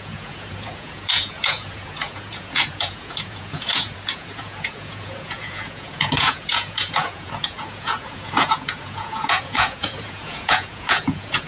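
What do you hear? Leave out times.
Small clock-movement parts being handled and fitted on a resin clock face: a string of light clicks and taps.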